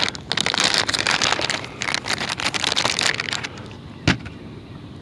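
Soft-plastic bait packaging, a printed plastic bag and a clear plastic tray of Rage Tail Space Monkey baits, crinkling and crackling as it is handled for about three and a half seconds. A single sharp click follows about four seconds in.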